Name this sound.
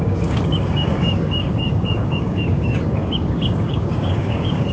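bird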